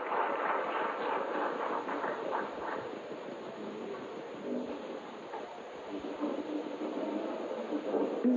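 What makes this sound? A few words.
applause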